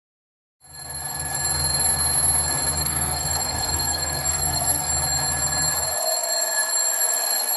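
Red twin-bell alarm clock ringing steadily, starting suddenly about a second in.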